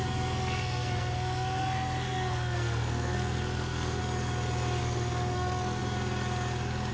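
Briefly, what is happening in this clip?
International Cub Cadet 782 garden tractor engine running steadily, with a higher whine over it that wavers slightly.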